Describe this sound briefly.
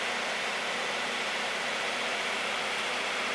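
Diesel locomotive's engine running steadily as the locomotive moves slowly along a station track: a constant, even hum with steady tones throughout.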